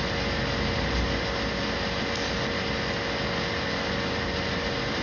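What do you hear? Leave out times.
Steady mechanical hum with a fixed drone, of the kind a room fan or air conditioner makes.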